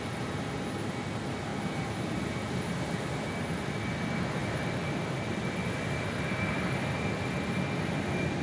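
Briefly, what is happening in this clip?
Boeing 747-400 LCF Dreamlifter's four turbofan engines at takeoff power during the takeoff roll. The roar grows steadily louder as the aircraft approaches. A high engine whine holds steady.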